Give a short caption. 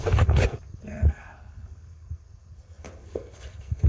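A string of short knocks and clunks: a mirrored medicine-cabinet door being shut and handled.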